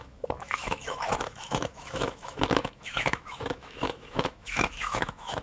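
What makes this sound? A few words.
ice eating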